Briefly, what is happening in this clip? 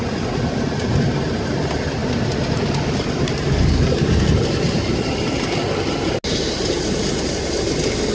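A vehicle on the move gives off a loud, steady engine and road rumble.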